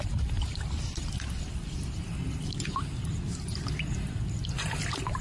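Sparse light drips and small squelches in shallow muddy paddy water, over a low steady rumble.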